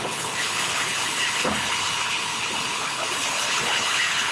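Large vertical band saw in a sawmill ripping a log slab into boards: a steady noise of the blade through wood, with a faint high whine.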